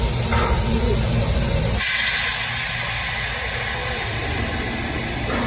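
Steam locomotive at a standstill, hissing steam. Nearly two seconds in, a sudden loud blast of steam breaks out and carries on as a strong, high hiss.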